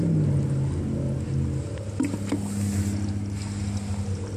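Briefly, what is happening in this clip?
A steady low engine-like hum.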